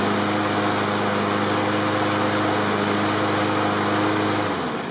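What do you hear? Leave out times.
Briggs & Stratton four-stroke single-cylinder lawn mower engine pull-started.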